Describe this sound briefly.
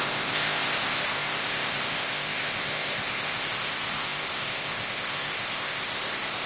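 Heavy rain pouring down steadily onto paved ground and standing water, an even hiss.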